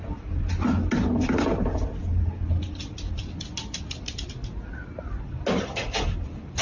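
A small dog's claws clicking on a wooden floor as it trots along, then a wire dog crate clattering and rattling twice near the end as the dog climbs in. A faint low hum runs underneath.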